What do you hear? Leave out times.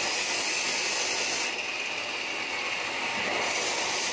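A few light knocks of metal parts being handled.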